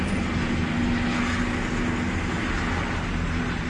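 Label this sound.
helicopter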